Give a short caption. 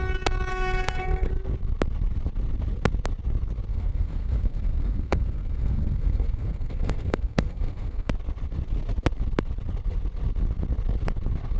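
Passenger train running.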